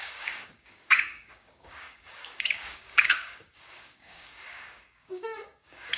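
Several sharp clicks, with soft hissing between them, and a toddler's brief high-pitched vocal sound about five seconds in.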